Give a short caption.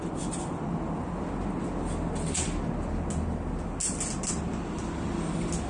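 Scattered light clicks and taps of a small plastic basket lined with wire mesh being handled.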